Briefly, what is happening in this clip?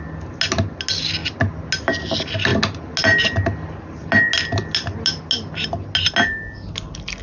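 Glassware clinking and knocking about a dozen times, several strikes ringing briefly.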